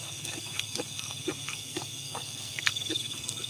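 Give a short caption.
Steady, high-pitched trilling of an insect chorus, with scattered small clicks and taps.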